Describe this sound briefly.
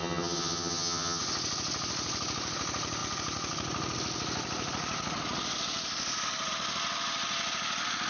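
Engine-driven homemade circular saw bench running steadily, its large blade ripping old mahogany into beams.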